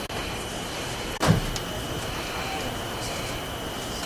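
Steady hissing background noise of a courtroom microphone feed with a faint high steady tone, broken by a single sharp click or thump about one and a half seconds in.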